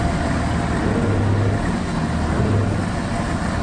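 Engine of a nori harvesting boat at work, running steadily with a low hum that wavers a little in pitch.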